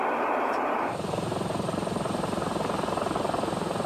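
Aircraft noise: a steady rush that, about a second in, gives way to a rapid, even chopping pulse that holds steady.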